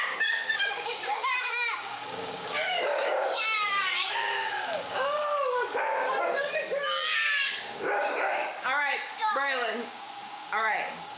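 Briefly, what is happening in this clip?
Children's loud wordless cries, wails and yelps, over and over, reacting to an intensely sour candy, with a tap running at times.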